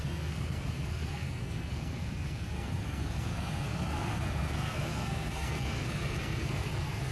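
Steady outdoor background rumble, heaviest in the low end, with no distinct events standing out.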